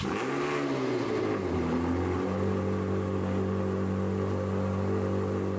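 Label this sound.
car engine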